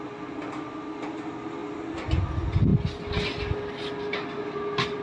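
A low steady hum with shuffling knocks, a single loud thump about two and a half seconds in, and a sharp click near the end.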